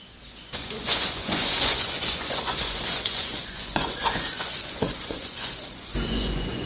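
Plastic cling film crinkling and rustling with many small clicks as hands stretch it and press it around a stack of cake layers; faint.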